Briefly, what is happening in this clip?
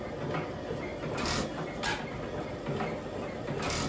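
Nayler hot-tube oil engine running, its inlet valve seats repaired and exhaust valve clearances freshly set: a steady mechanical clatter.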